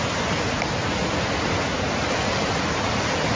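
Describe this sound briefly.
Muddy flash-flood water rushing across a field, a steady rushing noise.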